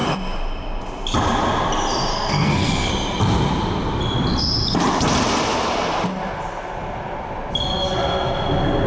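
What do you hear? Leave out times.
Racquetball rally in an enclosed court: a string of sharp cracks from racquet strikes and the ball hitting the walls and hardwood floor, each ringing off the bare walls, with short high squeaks from sneakers on the floor between the hits.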